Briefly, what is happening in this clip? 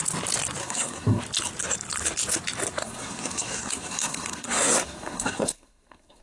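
Close-miked eating of crispy samosas, played at double speed: dense crunching and chewing of fried pastry.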